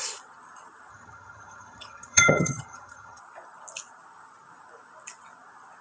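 A drinking glass clinks once against a hard surface about two seconds in, with a brief ringing tone. Faint wet clicks of eating by hand and mouth come and go around it.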